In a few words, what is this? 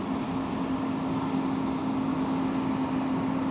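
combine harvester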